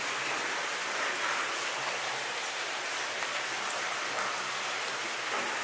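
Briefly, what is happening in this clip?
Steady rushing hiss of flowing water, even and unbroken, with a few faint clicks over it.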